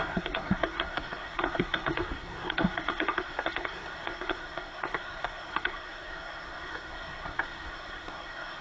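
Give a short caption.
Windsurf board planing over choppy water.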